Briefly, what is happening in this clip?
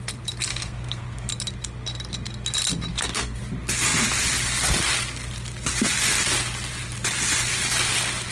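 Whittle Shortline wooden toy train cars being handled and set down on a wooden floor: a long run of sharp clicks and knocks.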